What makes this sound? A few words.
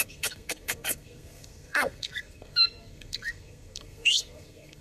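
parakeet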